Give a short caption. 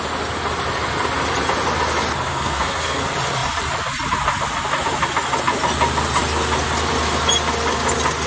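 Diesel engines of heavy earthmoving machinery running under load, with mechanical clatter.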